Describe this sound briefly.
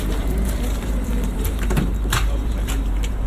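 Railway platform ambience: a steady low rumble with scattered light clicks and knocks.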